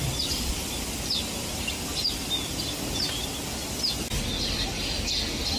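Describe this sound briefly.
A flock of scaly-breasted munias chattering: many short, high chirps overlapping throughout, with a low rumble underneath.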